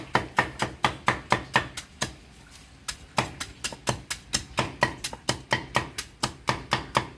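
A cleaver chopping rapidly through a bundle of stalks onto a thick wooden chopping board, about four even strikes a second, with a short pause about two and a half seconds in.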